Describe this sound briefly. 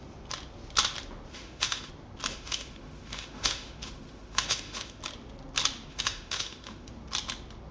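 Speedcube (3x3 Rubik's cube) being turned fast by hand: the plastic layers click in rapid runs of turns, broken by brief pauses.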